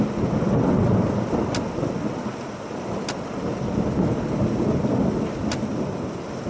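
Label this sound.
thunder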